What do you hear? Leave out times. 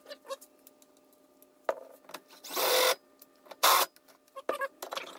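Mostly quiet, with scattered faint handling noises of hands and tools.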